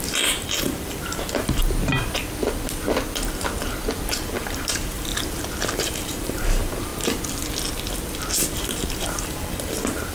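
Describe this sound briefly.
Close-miked chewing, biting and lip smacks of a person eating chicken biryani and mutton with her hand: a steady run of short wet mouth clicks, a few of them louder.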